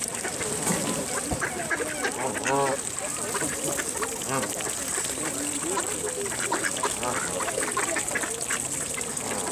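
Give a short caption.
A flock of mallards and Canada geese calling while they feed: repeated quacks and short nasal calls.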